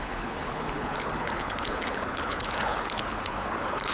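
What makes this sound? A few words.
wrapper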